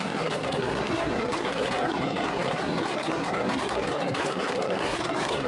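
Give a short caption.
Wind rushing over the microphone of a Harley-Davidson Softail Crossbones riding at road speed, mixed with its V-twin engine running steadily underneath.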